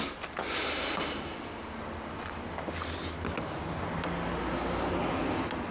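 Clicks, small knocks and rustling of a hand and sleeve working at a car battery's positive terminal, with a thin high whine heard twice for about a second each.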